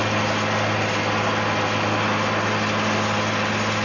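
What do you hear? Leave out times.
John Deere 8100 tractor's six-cylinder diesel running steadily under load, with the whir of a John Deere 946 discbine's spinning cutter discs as it mows hay. An even, unchanging hum with no change in pitch.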